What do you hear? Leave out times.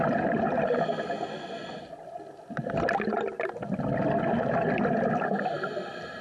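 A scuba diver breathing through a regulator underwater.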